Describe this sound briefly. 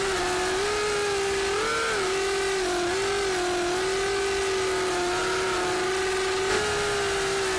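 Cheerson CX-30S mini quadcopter's electric motors and propellers whining in flight, heard through its own onboard camera microphone.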